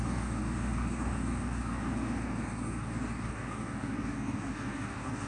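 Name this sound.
truck engine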